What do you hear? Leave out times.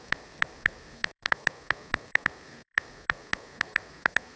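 Simulated smartphone keyboard typing clicks from a texting app.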